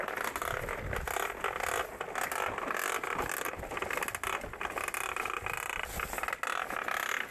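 A large plastic toy dump truck pushed by hand, its plastic wheels and body rolling and rattling over gravel and grass with a continuous scraping clatter.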